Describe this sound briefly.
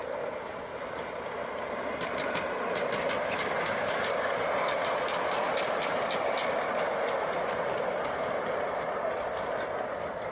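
A large-scale model diesel locomotive and its short train of freight wagons running along outdoor track.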